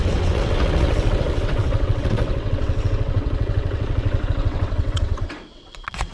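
Honda Hornet 2.0 motorcycle's single-cylinder engine running as the bike is ridden, a low rumble that cuts off suddenly about five seconds in, followed by a few light clicks.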